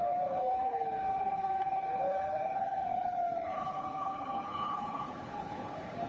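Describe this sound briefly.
Sirens of several Japanese fire engines on an emergency run, their rising and falling wails overlapping.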